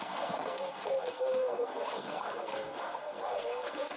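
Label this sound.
voices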